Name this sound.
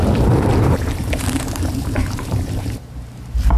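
frying pan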